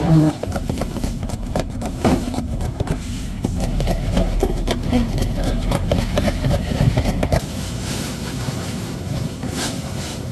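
A machine hum cuts off just under half a second in. Rapid clicking strokes follow as cucumbers are sliced into rounds on a vegetable slicer. Near the end comes the scraping of a long knife sawing through a burger bun.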